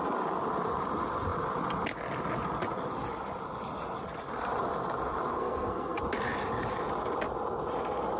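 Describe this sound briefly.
Skateboard wheels rolling steadily over asphalt, with the board grinding along concrete ledges. Sharp clacks of the board popping and landing come at irregular intervals.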